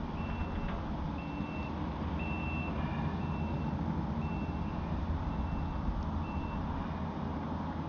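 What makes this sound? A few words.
backup alarm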